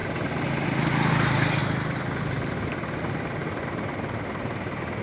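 Road traffic at an intersection: a vehicle passes, its noise swelling and fading about a half to one and a half seconds in, over a steady low engine hum.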